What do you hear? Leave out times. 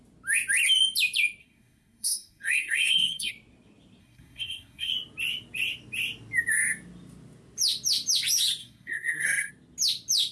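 White-rumped shama (murai batu) singing.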